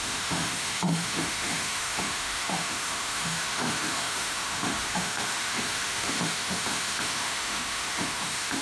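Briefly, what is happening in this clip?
Tomato-and-spice masala with freshly added sour yogurt sizzling in oil in a non-stick kadai, stirred with a spatula that knocks and scrapes against the pan irregularly.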